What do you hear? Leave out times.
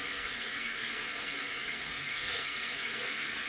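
Sink tap running steadily, water splashing as hands are washed under the stream.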